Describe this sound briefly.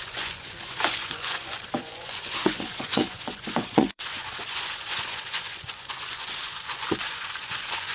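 A thin plastic disposable glove crinkling and rustling as a hand rubs chopped aromatics into a raw fish in a stainless steel bowl, with many small wet clicks and squelches.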